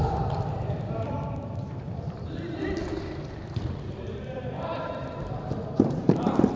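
Indoor five-a-side football game in a large echoing hall: players shouting to each other, with a quick run of sharp thuds from the ball and play a little after five and a half seconds in.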